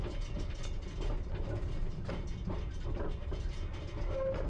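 Piccadilly line 1973 Stock tube train running slowly over depot pointwork, heard from the driving cab: a steady low rumble with scattered light clicks and a short faint whine near the end.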